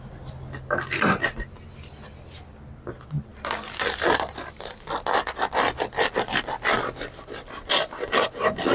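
A knife sawing back and forth through the crisp crust of a large baguette, a rasping crunch with each stroke, starting about three and a half seconds in. A single short sound comes earlier, about a second in.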